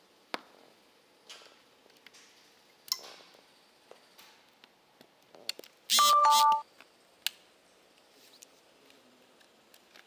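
Clicks and taps of plastic and metal parts as the battery and its wiring are fitted into an open plastic SHR/IPL hair-removal handpiece. About halfway there is one loud sound, about half a second long, with a high steady tone that drops in pitch.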